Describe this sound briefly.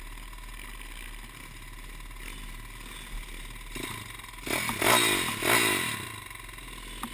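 Pit bike engines: a pit bike some way off revving up and down repeatedly, its pitch rising and falling, over a low steady engine hum.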